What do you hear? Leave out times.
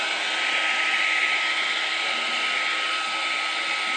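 Electric heat gun blowing steadily with a constant whine, held against matte black vinyl wrap on a car grille to soften it so the edges can be tucked.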